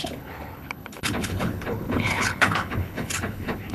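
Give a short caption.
Livestock bleating several times, with light knife clicks as a tomato is sliced by hand over a metal bowl.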